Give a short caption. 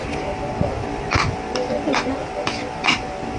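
Metal spoons clinking and scraping against ceramic bowls as thick chocolate rice porridge is stirred and eaten.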